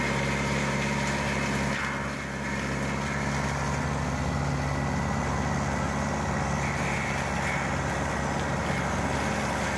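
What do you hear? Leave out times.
Lamtrac LTR6125 tracked carrier's engine running steadily at working revs, driving its Denis Cimaf 180D forestry mulcher head as it grinds into brush and small trees.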